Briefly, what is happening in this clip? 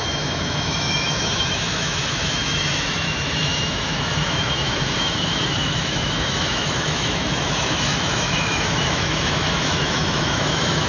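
Jet engines of Blue Angels F/A-18 Hornets running on the ground. A steady rushing noise carries high whines that slide up and down in pitch, and it grows gradually louder.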